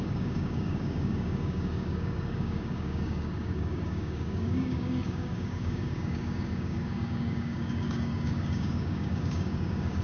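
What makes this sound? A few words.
bus engine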